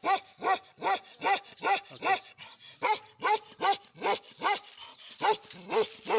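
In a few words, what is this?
dog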